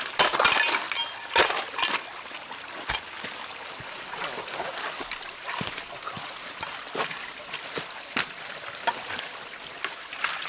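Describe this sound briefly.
Hand tools digging and cutting roots in a wet, stony streambed: many sharp knocks and scrapes on wood and stone, with splashing and sloshing water.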